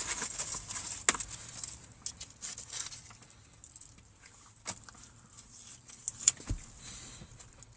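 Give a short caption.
Close-up eating and food-handling sounds from a fried chicken and fries meal.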